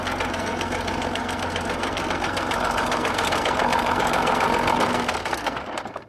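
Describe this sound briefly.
An abandoned semi truck's engine is started.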